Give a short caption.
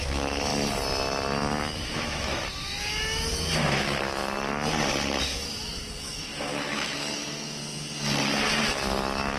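Electric Align T-Rex 550E DFC RC helicopter flying aerobatics.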